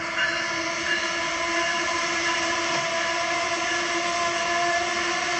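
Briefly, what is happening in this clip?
LEGO City Passenger Train (60197) running on plastic track: a steady electric motor whine over the rattle of its wheels on the track.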